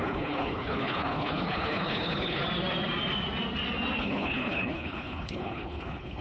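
A jet aircraft flies past with a loud, rushing engine noise. Through the middle of the pass a high whine slides down in pitch as the plane goes by.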